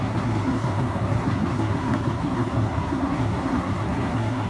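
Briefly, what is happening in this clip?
Engine of a large wood chipper running steadily, a continuous even drone with no distinct strikes or bursts.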